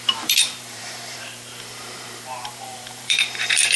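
Light metallic clinks from steel collet-chuck parts being handled: two short clinks about half a second in, then a quick cluster of clicks near the end.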